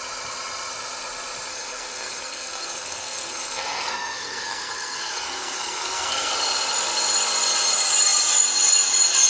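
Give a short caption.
ESU H0 model BR 216 diesel locomotive running, with its LokSound decoder playing a recorded 216 diesel engine sound through the model's loudspeaker.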